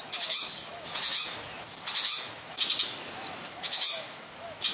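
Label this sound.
shrike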